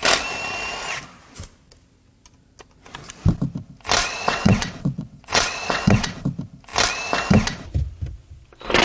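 Compact cordless driver backing out the spring-loaded timing-chain tensioner of a BMW B38 three-cylinder engine, in five short runs. Each run is a high motor whine with knocking that winds down at the end. The last run, near the end, is lower-pitched.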